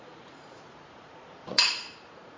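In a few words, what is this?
spoon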